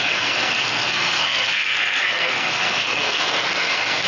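Model freight train rolling past close by: a steady rolling rumble and clatter of its wheels on the track.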